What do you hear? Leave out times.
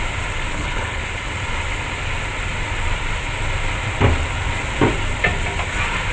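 Spice mixture sizzling as it fries in a granite-coated wok, with a wooden spatula scraping and stirring it in bouts.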